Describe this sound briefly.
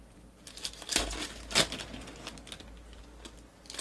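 Foil trading-card pack wrappers crinkling and tearing as packs are opened and handled by hand. The crackles come in three bursts, with quieter gaps between them.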